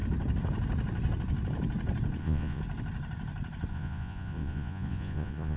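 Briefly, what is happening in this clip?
Farm tractor's diesel engine running steadily as it pulls a disc plough through the soil.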